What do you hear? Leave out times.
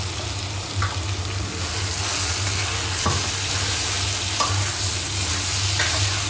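Masala sizzling and frying in a kadai while a spatula stirs it, with scattered clicks and knocks of the spatula against the pan.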